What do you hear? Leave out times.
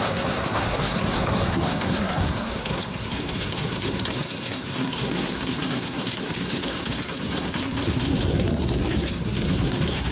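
Small single-cylinder steam engine of a steam launch running with a steady mechanical clatter.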